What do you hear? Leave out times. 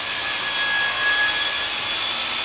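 Electric power-tool motor running steadily with a whine.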